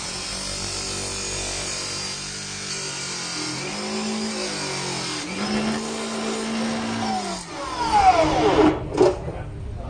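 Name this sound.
cut-off saw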